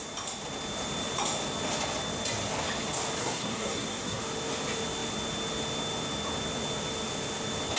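Steady loud noise of dishwashing machinery running, with a thin high whine and a low hum. A short clatter of dishware comes about eight seconds in.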